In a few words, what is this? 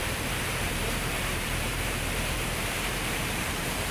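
floodwater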